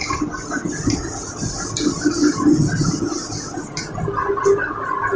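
Whiteboard duster rubbing back and forth over a whiteboard to erase the writing: a scratchy hiss of repeated wiping strokes that stops about three and a half seconds in, followed by a short click.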